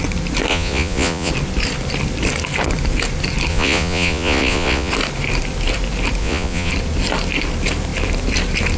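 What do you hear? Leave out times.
Close-miked eating of barbecue pork ribs: biting into the glazed meat and chewing.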